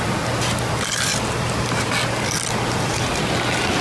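A small trowel working thick black roofing adhesive onto a rubber membrane: a few short, faint scrapes and smears about one and two seconds in. A steady low hum runs underneath.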